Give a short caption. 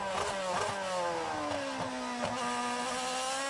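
Cosworth 2.4-litre V8 of a 2013 Marussia Formula One car, heard onboard.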